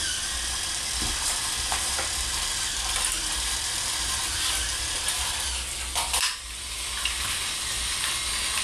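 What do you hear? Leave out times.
Small plastic DC gearmotors of a Raspberry Pi differential-drive robot running with a steady gritty whirr. A few sharp clicks or knocks stand out.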